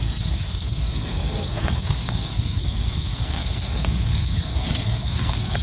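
Steady high-pitched chirring of insects, with a few faint clicks and rustles of hands sifting through loose potting soil.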